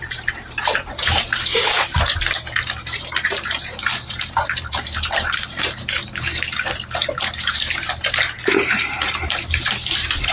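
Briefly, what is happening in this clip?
Four-week-old American Bully puppies eating soft wet puppy mush from a foil pan, their first solid food: a continuous run of irregular wet lapping, slurping and smacking clicks.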